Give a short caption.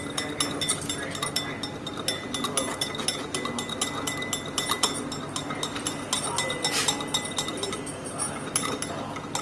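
Wire whisk beating a thin oil-and-spice dressing in a bowl.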